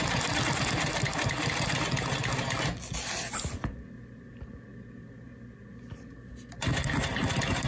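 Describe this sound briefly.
Longarm quilting machine stitching rapidly while doing ruler work.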